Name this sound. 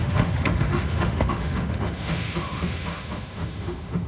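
steam locomotive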